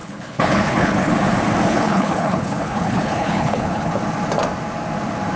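Ground beef and Italian sausage sizzling as they brown in a pot, with a wooden spoon stirring and scraping through the meat. The sizzle comes in suddenly about half a second in and then holds steady and loud.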